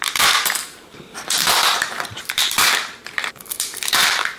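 Kinder Joy egg being unwrapped and opened: its foil wrapper crinkling and tearing and the plastic capsule snapping open, in several short, sharp bursts.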